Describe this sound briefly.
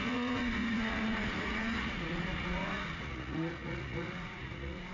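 Polaris 600 IQ snowmobile's two-stroke twin engine running along a trail, its pitch rising and falling as the throttle is worked.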